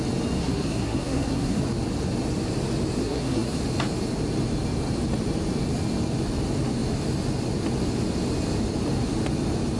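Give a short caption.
Cabin noise of an Airbus A330-300 airliner landing: a steady low roar of airflow and engines, with a faint whine that drifts slowly in pitch.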